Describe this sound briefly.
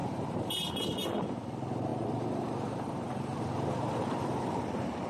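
Street traffic.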